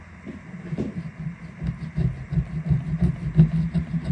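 Small spatula scraping leftover adhesive off a smartphone's frame after the back glass has been removed, in quick, irregular strokes with small clicks.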